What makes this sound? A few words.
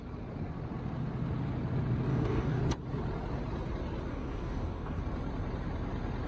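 diesel engine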